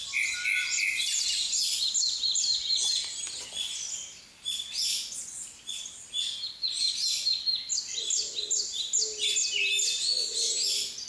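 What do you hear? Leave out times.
Several birds chirping and singing in quick, overlapping high calls.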